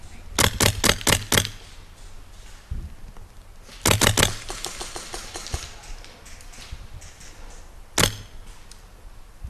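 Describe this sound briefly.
Airsoft rifle firing BBs in short rapid bursts of sharp snapping shots.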